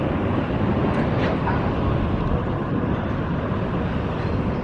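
Steady jet engine noise of a Boeing 787-9 Dreamliner on landing approach, mixed with strong wind buffeting the microphone.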